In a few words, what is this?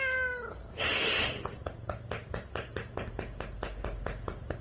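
cat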